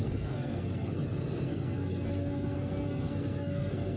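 Hydraulic excavator's diesel engine running steadily under load as the boom and bucket dig at a tree base, heard from inside the cab as an even drone with a faint hum above it.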